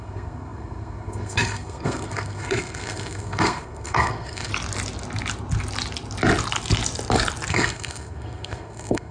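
Metal spoon stirring a wet mixture of minced chicken and grated zucchini in a glass bowl: irregular clinks of the spoon against the glass with soft squelching between them, starting about a second in.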